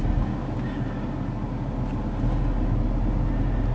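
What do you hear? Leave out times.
Ford 6.7-litre Power Stroke V8 turbodiesel idling steadily, heard from inside the cab.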